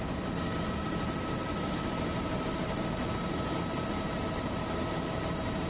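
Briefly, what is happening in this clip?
Helicopter in flight heard from inside the cabin: a steady, loud drone of engine and rotors with several high whining tones held throughout.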